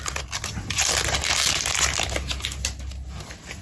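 A Pokémon booster pack's foil wrapper crinkling and tearing as it is opened. The crackle is loudest about a second in, then fades.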